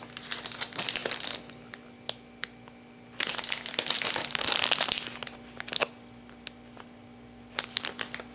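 Plastic bait packs of Jackall Chunk Craw soft-plastic lures crinkling as they are handled and shuffled, in two spells of a couple of seconds each, with a few lighter crinkles and ticks near the end.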